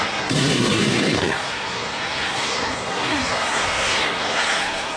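A rapid volley of pyrotechnic bangs and crackles lasting about a second, starting about half a second in, as a row of coloured-smoke charges fires. Under and after it, the steady drone of model aircraft flying overhead.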